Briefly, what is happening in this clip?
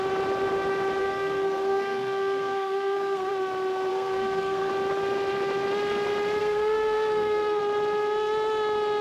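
Motors and propellers of an FPV drone whining at a steady pitch, wavering slightly up and down as the throttle shifts.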